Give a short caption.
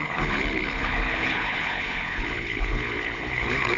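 KTM motocross bike engine revving hard and falling off again and again through the gears over jumps and corners, heard from the rider's helmet camera.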